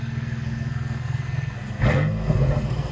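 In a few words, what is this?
car exhaust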